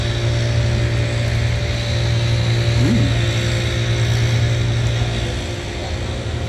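A steady low mechanical drone from a motor or engine, a constant hum with a few held tones above it, swelling a little in the middle and easing near the end.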